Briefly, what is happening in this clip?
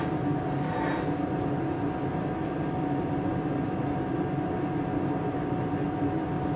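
Steady drone of a boat's engines heard from inside its wheelhouse, an even hum with a few constant tones, and a few faint clicks.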